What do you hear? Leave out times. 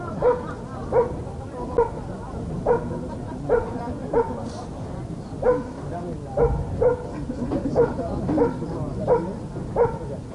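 A dog barking: a quick run of sharp barks.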